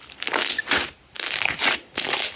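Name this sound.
slime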